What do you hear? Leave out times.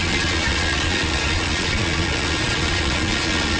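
Steady machine hum and rush of a working commercial kitchen.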